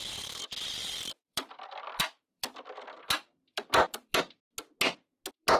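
Small magnetic balls clicking as they snap together one after another, the clicks coming faster toward the end, about three or four a second. It opens with a rushing noise lasting about a second.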